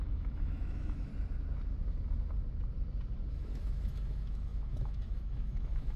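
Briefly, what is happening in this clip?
Steady low rumble of a vehicle creeping along at walking pace, heard from inside the cab: engine and tyre noise.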